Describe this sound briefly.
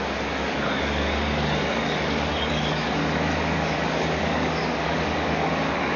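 Freight train of empty oil tank wagons rolling away on a curve: a steady low rumble of wheels on rail, with the low drone of the diesel locomotive hauling it.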